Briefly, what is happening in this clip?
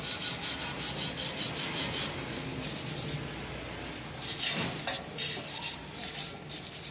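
Hand sanding on metal during prep for powder coating: rough, irregular rubbing strokes with a few sharper scrapes.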